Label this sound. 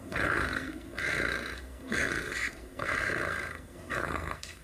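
plastic toys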